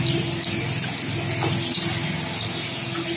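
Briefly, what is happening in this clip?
Small coated candies clicking and rattling against a glass plate as a child's fingers pick through them, a scatter of sharp light clicks with a few louder ones, over a steady low hum.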